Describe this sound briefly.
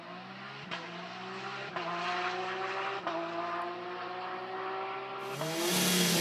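Rally car engines at full throttle, rising in pitch and dropping back at each upshift as they pull up through the gears.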